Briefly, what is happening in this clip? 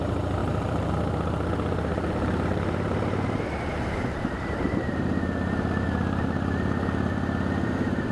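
Harley-Davidson V-twin motorcycle engine running steadily under way, heard from the rider's seat; the engine note drops and picks up again a couple of times as the throttle changes through the bends.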